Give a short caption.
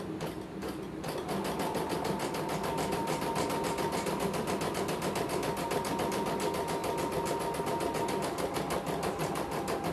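CNY portable computerized embroidery machine stitching a design, its needle clattering at a rapid, even rhythm.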